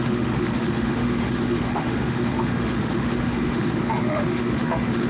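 Coin scratching the coating off a scratch-off lottery ticket, faint, over a steady low hum, with a few faint short chirps.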